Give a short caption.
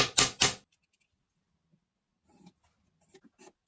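A hardened baking-soda-and-super-glue joint in a plywood strip being sanded flush.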